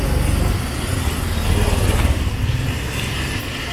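Road traffic on a wet city street: a motor vehicle's low engine rumble, loudest about two seconds in, over a steady hiss of rain and wet tyres.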